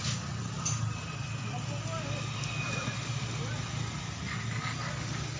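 Steady low rumble of a vehicle engine running, with faint voices in the background.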